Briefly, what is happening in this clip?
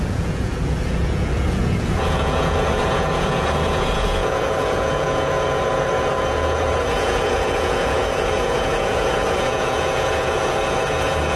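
Mitsubishi manual lathe running with a steady whine from its drive as an insert turning tool cuts down a steel bar.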